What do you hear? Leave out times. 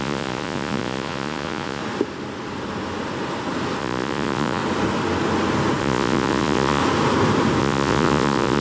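Sea surf washing against rocky cliffs.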